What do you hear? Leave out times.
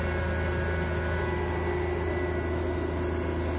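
A John Deere lawn tractor's engine running steadily as it pushes snow, heard from the driver's seat as a constant low hum.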